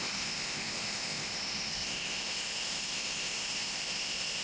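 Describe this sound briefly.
Steady background whir and hiss with a faint high-pitched whine running under it, unchanging and with no distinct events.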